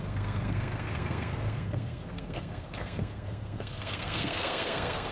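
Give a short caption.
Rain falling on a car, heard from inside the cabin while driving on a flooded street: a steady hiss with scattered drop ticks over a low engine and road hum.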